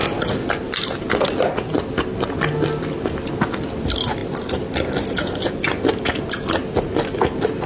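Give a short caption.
Close-miked mouth sounds of a person biting and chewing sauce-coated food from a skewer.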